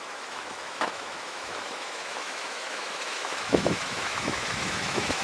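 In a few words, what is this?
wind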